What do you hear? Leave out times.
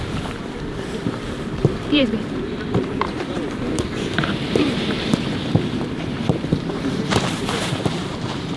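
Footballs being kicked in a training drill: occasional sharp single thuds over open-air ambience with faint distant voices.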